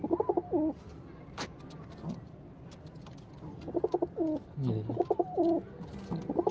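Domestic pigeon cooing in several phrases of rapid, warbling, throaty coos, one at the start, another about three and a half seconds in, and a last one near the end.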